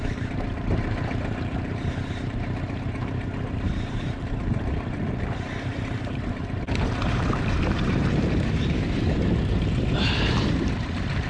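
Hooked fish splashing at the water's surface as it is reeled in towards the boat, with two louder splashes in the second half, over a steady low rumble.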